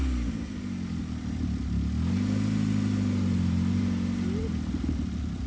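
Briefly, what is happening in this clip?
A vehicle engine running.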